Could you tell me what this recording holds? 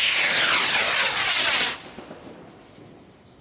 Sound effects > Natural elements and explosions
A fireworks rocket launching. Likely illegal firework haul by some group at 4AM on Jan 1st 2026 in a Berlin park recorded via Motorola Moto G34 5G. Less windy track extracted, normalized and sliced.
starting, firework, launch, start, fireworks, nye, whoosh, launching